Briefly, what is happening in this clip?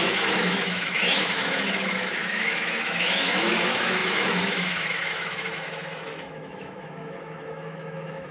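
Traxxas Slash 4x4 RC truck revving with its wheels spinning in the air: the electric drivetrain whirs while the onboard audio speaker plays a simulated engine sound. After a couple of short bursts and a brief silence, it revs up repeatedly in rising sweeps.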